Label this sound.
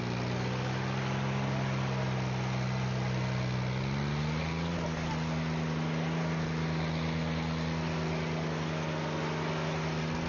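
tractor engine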